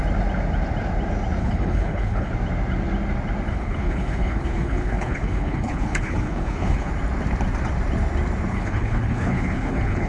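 Cars driving over a railway level crossing, a steady rumble of engines and tyres with one sharp click about six seconds in as a car runs over the rails.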